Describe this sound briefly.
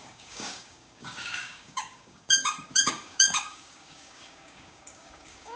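Small dog playing with a new plush toy: a string of short, sharp sounds.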